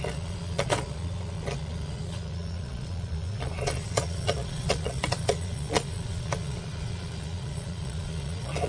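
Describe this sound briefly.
Two spanners clicking and clinking on the bolt of a hand rivet-nut tool as it is tightened to set a rib nut in the van's sheet-metal body, with scattered sharp metallic clicks. A steady low hum runs underneath.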